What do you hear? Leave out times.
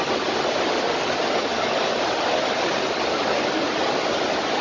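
Steady, even rushing background noise of a large hall, with no distinct events.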